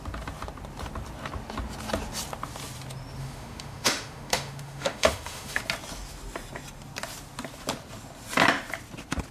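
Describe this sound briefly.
Irregular clicks and knocks of hard plastic parts being handled on the Xiaomi G11 vacuum's motorised brush head.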